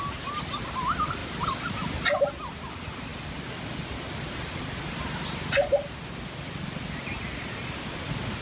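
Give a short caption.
Philippine coucal calling.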